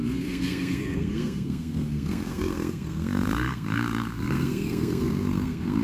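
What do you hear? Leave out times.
Motocross bike engines revving hard as riders race past on a dirt track, their pitch rising and falling again and again with each throttle change and gear shift.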